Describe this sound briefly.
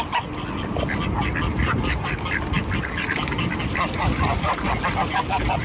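A flock of mallards and white domestic ducks quacking as they crowd together in the shallows.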